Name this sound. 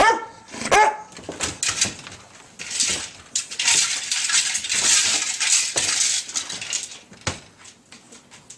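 dog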